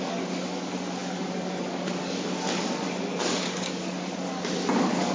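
Hall noise during a boxing bout: a murmur of voices over a steady low hum, with a few sharp smacks of gloved punches landing, starting about one and a half seconds in and loudest near the end.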